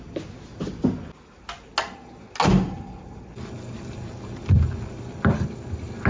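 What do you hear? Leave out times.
Kitchen knife chopping on a wooden cutting board.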